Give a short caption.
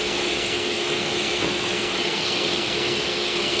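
Table saw with a crosscut blade running steadily while kerfs are cut into plywood.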